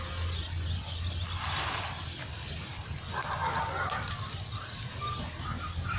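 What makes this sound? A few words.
plastic bag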